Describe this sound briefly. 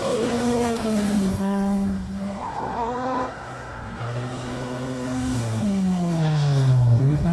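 Ford Escort Mk II rally car engines revving hard on a stage, the pitch climbing and dropping again and again with throttle lifts and gear changes.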